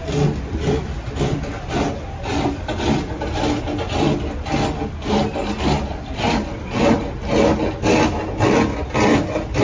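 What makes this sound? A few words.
scraping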